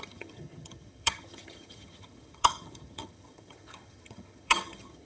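Light, sharp metal clicks as a wire synchronizer key spring is worked into the three keys of a T5 five-speed's synchronizer hub on the mainshaft. There are three clear clicks, about a second or more apart, with fainter ticks and handling between them.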